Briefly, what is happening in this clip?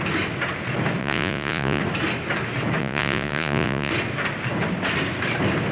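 Large stationary steam pumping engine running, with a steady rumble and a constant rhythmic clatter and knocking of its moving parts.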